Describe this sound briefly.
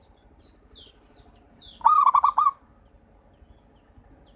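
Zebra dove (perkutut) singing its coo.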